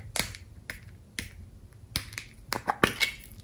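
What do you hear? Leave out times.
Small plastic containers being handled, opened and tipped out.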